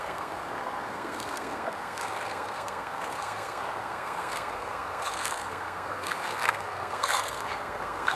Washington Park, South Doctor Martin Luther King Junior Drive, Chicago, IL, USA - Washington Park with Gendyn Plus Geese
recorded 11/05/2012 with Nick Collins' iGendyn iphone app